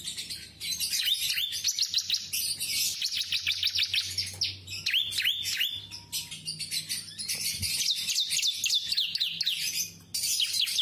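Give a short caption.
Prinia (prenjak lumut) singing.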